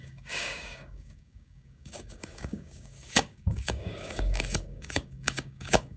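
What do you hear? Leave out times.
A tarot deck being shuffled by hand. A couple of sharp taps and a short swish of cards come first.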